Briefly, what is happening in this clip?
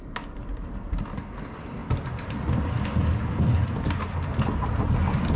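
Cat exercise wheel turning under a running cat: a rolling rumble with rattling clicks.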